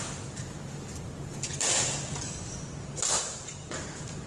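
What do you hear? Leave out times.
Badminton rackets striking a shuttlecock in a rally.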